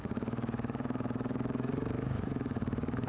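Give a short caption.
Single-cylinder thumper engine of a 2008 BMW G650 Xchallenge idling with an even, slow pulse.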